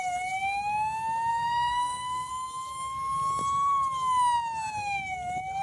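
Fire engine siren wailing: it rises slowly for about three and a half seconds, falls more quickly, then climbs again. A faint low rumble runs underneath.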